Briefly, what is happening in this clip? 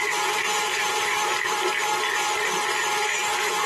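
Electric stand mixer running steadily.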